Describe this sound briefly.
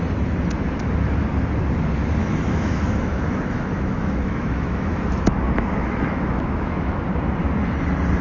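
Steady outdoor background noise.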